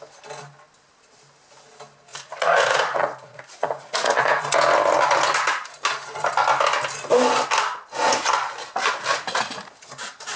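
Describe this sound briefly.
Irregular knocks, clinks and scrapes as a heavy water tank base is dragged and levered in over a window sill on a steel cable and straps.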